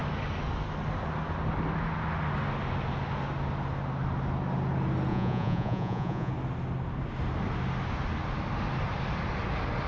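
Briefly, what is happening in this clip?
Road traffic crossing a busy intersection: a steady mix of car, pickup and truck engines and tyre noise. Passing vehicles rise and fall throughout, over a constant low engine hum.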